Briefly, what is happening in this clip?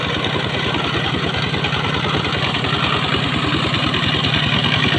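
Single-cylinder diesel engine of a two-wheel power tiller running steadily under load as its cage wheels puddle a flooded paddy field.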